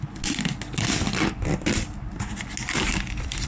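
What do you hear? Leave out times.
Clear plastic shrink-wrap being torn and peeled off a cardboard product box, crinkling and crackling in irregular bursts, with scattered small clicks and taps from handling the box.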